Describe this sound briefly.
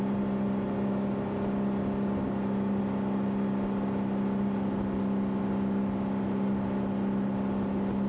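Ski boat engine running steadily at towing speed over the rush of the wake.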